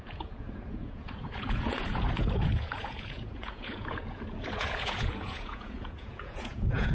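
Koi carp shot with a bowfishing arrow splashing and thrashing at the water's surface in several bursts as the line is hauled in, with a loud low rumble near the end.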